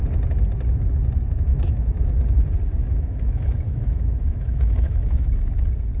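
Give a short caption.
Steady low rumble inside a GMC pickup's cab as it drives slowly over a dirt field track: engine and tyre noise, with faint rattles and ticks.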